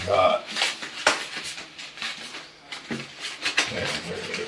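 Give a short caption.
A paper envelope being opened by hand: rustling and tearing paper with a few short, sharp crackles.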